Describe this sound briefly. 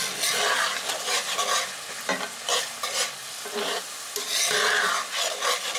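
Mushrooms and sun-dried tomatoes frying in oil in a cast-iron skillet, sizzling steadily.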